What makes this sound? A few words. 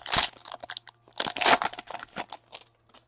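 card pack wrapper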